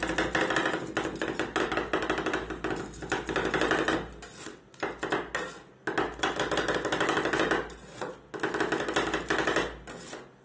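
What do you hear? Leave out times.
Steel ice cream scrapers chopping apple and ice cream base on a frozen steel ice pan.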